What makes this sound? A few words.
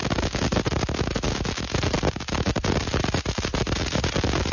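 firework fountain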